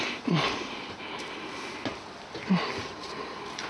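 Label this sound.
footsteps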